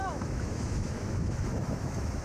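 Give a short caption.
Rushing water of the Ganges, heard from a raft, with heavy wind buffeting the microphone.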